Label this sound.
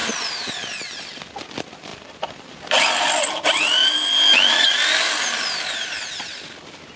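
electric drill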